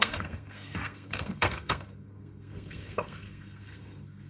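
Scattered light clicks and taps of kitchen items being handled during pizza making, mostly in the first two seconds, over a low steady hum.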